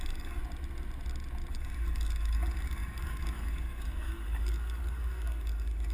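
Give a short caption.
Off-road truck driving over a sandy track, heard from a camera mounted low on its door: a deep wind rumble on the microphone over the engine and tyre noise.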